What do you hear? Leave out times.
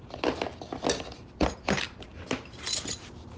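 Steel combination wrenches and sockets clinking and knocking as they are picked up and put away in a hard plastic tool case: irregular sharp metallic clicks, some louder clanks.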